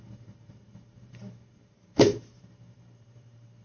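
A single sharp tap about two seconds in, a fingertip striking a smartphone's glass touchscreen, over a faint low hum.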